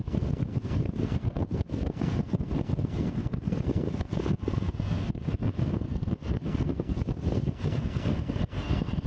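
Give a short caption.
Wind buffeting the microphone of a motorcycle-mounted action camera at about 50 mph, a loud, gusty rush with the motorcycle's engine and tyre noise underneath.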